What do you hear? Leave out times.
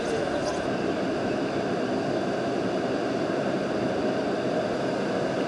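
Flood-swollen, silt-laden river rushing with a steady roar.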